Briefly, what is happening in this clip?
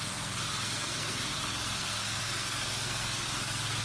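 Steady rushing hiss of falling water from a small waterfall and creek.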